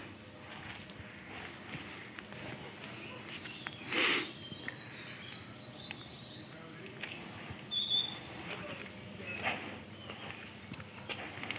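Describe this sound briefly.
A chorus of forest insects.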